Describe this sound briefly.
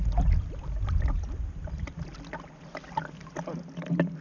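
Small fishing boat on open water: water lapping against the hull, with scattered light knocks and clicks.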